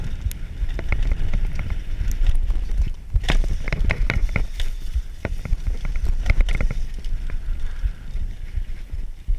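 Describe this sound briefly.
Mountain bike riding fast down a dirt forest trail, heard from a camera on the bike or rider: tyres running over dirt with frequent knocks and rattles from the bike over bumps and roots, under a heavy low wind rumble on the microphone.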